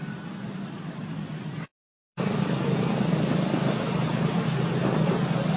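Steady low background rumble with no clear events. It cuts out to silence for a moment about two seconds in and comes back louder.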